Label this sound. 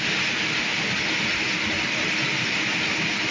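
hiss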